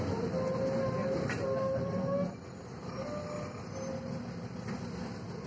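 Cabin noise inside a Volvo 7000A articulated city bus on the move: steady engine and road rumble with a thin, slightly rising whine. About two seconds in, the whine stops and the whole sound drops noticeably quieter.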